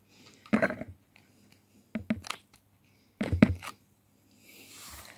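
Pliers and fingers working the brass wire on a bassoon reed blank: two short crunching scrapes about half a second in and about three and a half seconds in, a few sharp clicks between them, and a soft rustle near the end.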